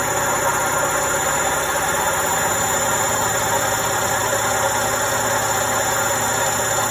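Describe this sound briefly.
Indesit front-loading washing machine running, a steady mechanical hum and whir from its motor and turning drum.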